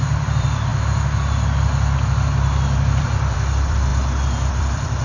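Insects chirping in a steady high-pitched pulse, about three a second, over a steady low rumble.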